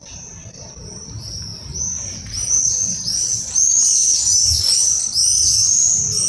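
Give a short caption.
Small songbirds chirping and singing in bouts of quick, high notes.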